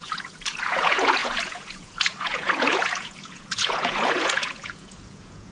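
Water swishing and splashing as a small inflatable boat is paddled by hand: three strokes, about a second and a half apart, then quieter water.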